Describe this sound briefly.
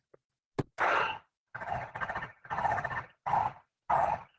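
Handheld upholstery stapler firing staples through vinyl into a plywood stool base: a handful of sharp shots at irregular gaps, with longer scraping noises in between as the cover is pulled and smoothed.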